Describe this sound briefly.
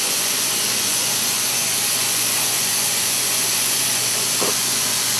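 Steady hiss of kitchen background noise.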